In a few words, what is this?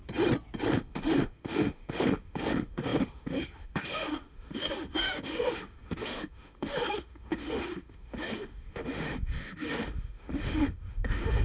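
hoof rasp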